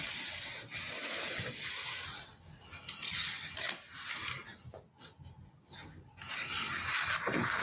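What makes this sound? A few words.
rubbing noise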